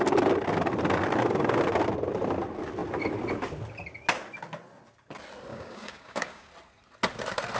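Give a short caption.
Skateboard wheels rolling loudly over pavement, with several sharp clacks of the board.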